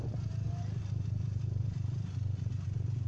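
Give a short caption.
Motorcycle engine of a passenger tricycle (motorcycle with sidecar) running steadily under way, heard close up from inside the sidecar.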